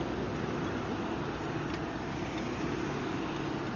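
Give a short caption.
Street traffic heard while riding along a town road.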